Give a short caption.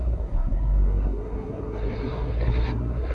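Car engine and road noise heard from inside the cabin while driving, a steady low rumble, with a voice talking over it.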